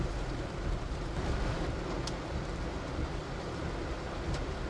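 Heavy rain pouring on a car's roof and windshield, heard from inside the cabin over the low hum of the idling car, with a few sharp ticks.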